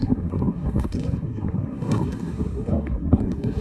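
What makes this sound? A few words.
wind noise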